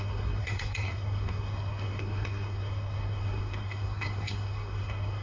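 Steel adjustable wrench being handled and its jaw worked back into place, giving scattered metallic clicks and clinks: three close together about a second in, then single ones later.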